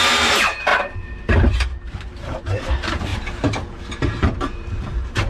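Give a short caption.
Cordless circular saw cutting through a narrowboat's wooden floorboards.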